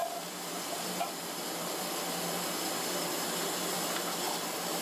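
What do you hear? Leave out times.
Oxy-fuel cutting torch on a track-mounted cutting carriage hissing steadily as it flame-cuts the edge of a steel plate.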